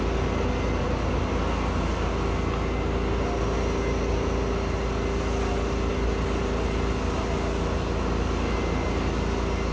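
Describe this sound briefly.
Propane roofing torch burning steadily as it heats torch-on bitumen felt.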